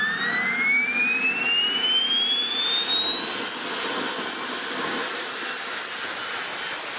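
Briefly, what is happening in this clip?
Homemade turbojet engine spooling up.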